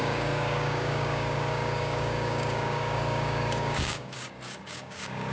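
An engine idling with a steady, even drone, which cuts out briefly for about a second near the end.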